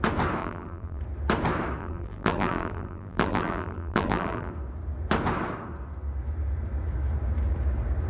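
A string of six gunshots about a second apart, fired at a steady pace during range qualification. Each shot is followed by a long echoing tail. A steady low rumble runs underneath, and the shots stop about five seconds in.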